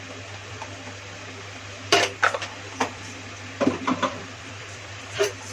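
Metal kitchenware clinking and knocking against a metal pressure cooker: a string of sharp clinks in small clusters starting about one and a half seconds in, over a low steady hum.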